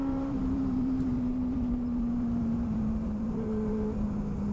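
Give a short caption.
Benelli TNT 600i's inline-four engine through an aftermarket IXIL exhaust, under way.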